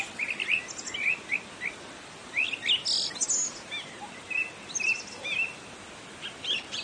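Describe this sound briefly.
Small songbirds chirping and twittering in quick runs of short high notes, over a faint steady hiss, with a couple of short lulls.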